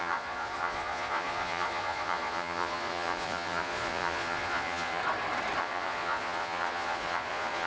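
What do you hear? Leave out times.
O gauge three-rail model trains running around the layout: a steady metallic rolling clatter of wheels on the rails and motors humming, with no break.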